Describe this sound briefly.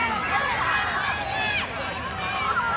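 Several people chattering and talking in the background, with no single clear voice.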